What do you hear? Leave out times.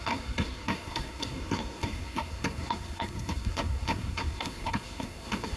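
Wooden pestle pounding red chilies in a wooden mortar.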